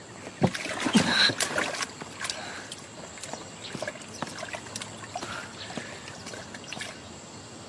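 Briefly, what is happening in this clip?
Water sloshing and splashing in a pair of wooden buckets carried at speed, with scattered sharp knocks.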